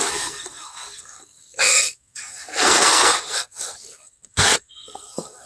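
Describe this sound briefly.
Hand scraping and scooping sand off a buried plastic toy: several separate bursts of gritty rustling.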